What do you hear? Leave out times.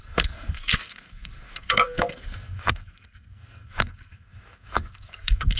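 Hatchet splitting firewood into kindling.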